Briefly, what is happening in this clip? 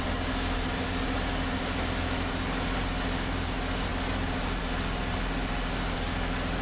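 Heavy lorry's diesel engine running steadily under load on an uphill climb, heard from inside the cab as a constant low drone.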